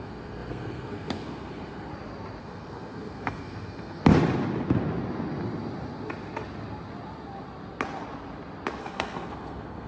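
A series of about nine sharp bangs at irregular intervals, echoing across open ground, the loudest about three and a half seconds in, over a low steady background of distant noise.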